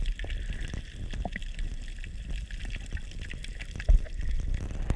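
Muffled underwater sound from a camera held below the surface: a low rumble of moving water with many small clicks and pops.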